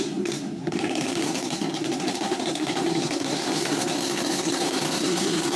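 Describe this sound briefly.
1990 Yamaha Banshee's twin-cylinder two-stroke engine on T6 pipes, being ridden.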